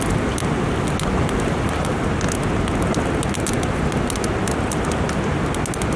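Wood campfire burning under a grate, crackling with many irregular sharp pops over a steady low rumble.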